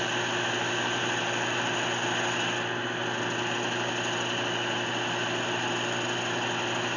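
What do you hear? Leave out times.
A 1981 Delta 12-inch wood lathe and a cordless drill running together, the drill spinning a foam-backed sanding disc against the turning spalted maple tray: a steady motor hum and whine under a sanding hiss, with a few brief dips in level.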